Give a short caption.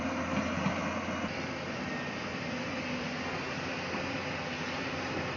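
Hyundai crawler excavator's diesel engine running steadily under load as the machine digs.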